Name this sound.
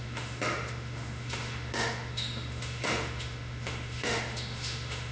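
pickleball paddle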